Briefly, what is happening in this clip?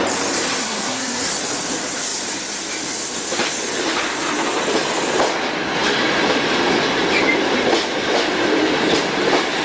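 EU07 electric locomotive pulling a passenger train away from a station.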